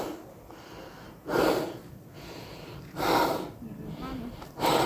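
A person breathing hard close to the microphone: four noisy breaths about a second and a half apart, with quiet between them.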